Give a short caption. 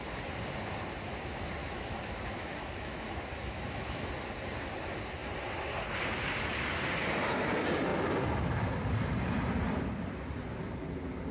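Aircraft-carrier flight-deck noise: steady wind and machinery hiss.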